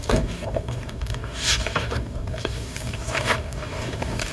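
Hardcover picture book being handled and opened: a sharp knock just after the start, then a few soft rustles of pages as it is turned open.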